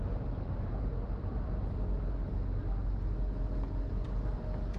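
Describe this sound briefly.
Steady low mechanical rumble with a constant hiss, with a few faint clicks and knocks scattered through it.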